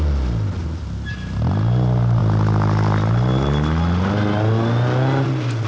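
A motor engine revving: its pitch dips at first, climbs about one and a half seconds in and holds high, then drops again near the end.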